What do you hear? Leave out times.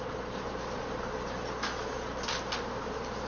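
Pencil strokes scratching on drawing paper during shading, with a few short scrapes or taps.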